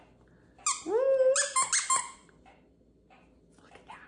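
Squeaker inside a plush candy-corn dog toy being squeezed: one long squeak that rises in pitch and holds, then a couple of quick short squeaks.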